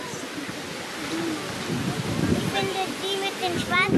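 A steady rushing noise, with short high-pitched voices calling out several times in the second half.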